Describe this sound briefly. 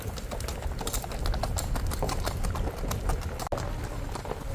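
Hoofbeats of a ridden horse on a dirt road: a quick, continuous clip-clop of footfalls over a steady low rumble.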